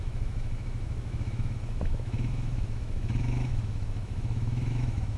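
ATV engine idling with a steady, low, fast-pulsing rumble.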